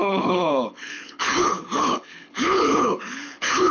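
A person's voice making wordless vocal sounds: one drawn-out sound sliding down in pitch over about the first second, then four short rising-and-falling syllables.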